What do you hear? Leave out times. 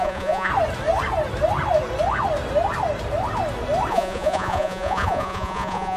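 Emergency vehicle siren on a fast yelp.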